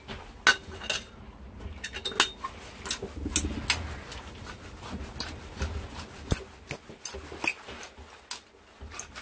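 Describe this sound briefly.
A small hand pipe cutter being turned around copper pipe to cut it to length. It gives a string of irregular metallic clicks and clinks as the cutter and pipe are worked and knocked on the bench.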